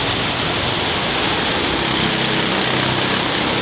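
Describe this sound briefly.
Go-kart engines running as karts lap the track.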